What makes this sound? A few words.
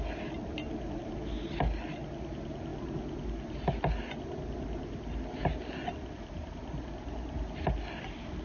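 knife chopping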